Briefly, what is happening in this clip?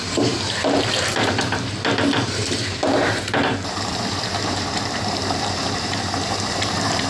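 Chicken in yogurt-and-cream gravy sizzling steadily in a kadai over a low flame.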